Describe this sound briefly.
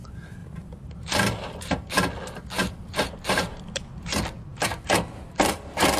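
Makita cordless impact driver turning a cheap hole saw into a car's sheet-metal body panel.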